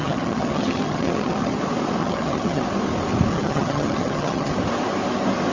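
A hand mixing rice flour into milk in a large aluminium pot, with a steady, even wet swishing as the flour is worked through the liquid.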